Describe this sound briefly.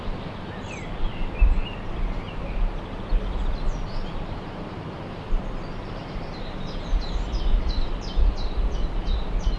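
Wind rumbling on the microphone in gusts, with birds chirping.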